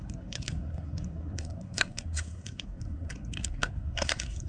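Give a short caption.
Eurasian tree sparrows pecking and cracking seeds from plastic feeding trays.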